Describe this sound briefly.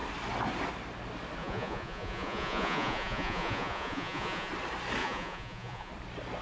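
Ocean surf breaking and washing up a beach in repeated swells.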